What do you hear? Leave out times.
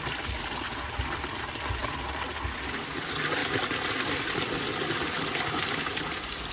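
Spring water pouring in a steady stream from the lip of a stone trough and splashing onto rocks and a shallow pool below.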